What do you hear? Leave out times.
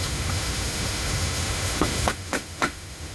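Machete blade chopping into bamboo.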